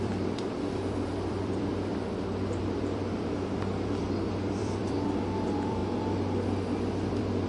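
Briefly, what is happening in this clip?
Steady hum of an electric commuter train standing still at a station platform, its onboard equipment running.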